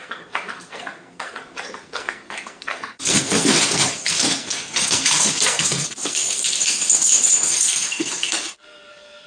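A basset hound eating from a metal bowl makes a run of crunches and clinks, about three a second. About two and a half seconds in, a much louder stretch of scuffling follows as the dog runs off across a hardwood floor. It stops suddenly near the end.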